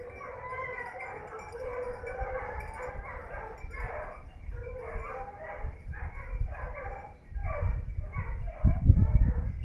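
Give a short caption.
A pack of hunting dogs giving tongue in a continuous chorus of baying on the trail of wild boar.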